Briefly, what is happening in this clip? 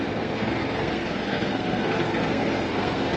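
Telehandler's diesel engine running while it drives slowly with a suspended load.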